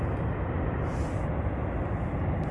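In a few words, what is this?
ambient noise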